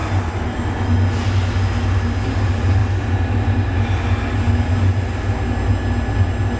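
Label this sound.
CNC lathe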